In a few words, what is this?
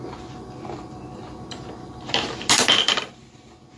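tissue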